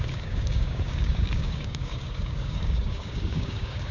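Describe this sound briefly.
Water pouring in a thin stream from a plastic bottle into a cast-iron cauldron of browned chicken pieces, splashing and trickling as the broth level rises. A low wind rumble on the microphone runs underneath.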